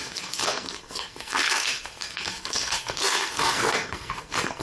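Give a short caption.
Plastic wrapper of a Match Attax trading-card pack being crinkled and torn open by hand, crackling irregularly.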